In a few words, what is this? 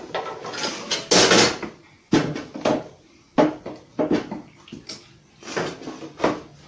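tools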